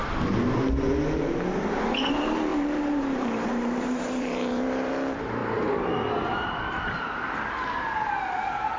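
A Mercedes W124 saloon's engine revving as it accelerates, its pitch climbing and then holding. About five and a half seconds in, its tyres squeal as the car slides through a turn, a wavering tone that swings up and down.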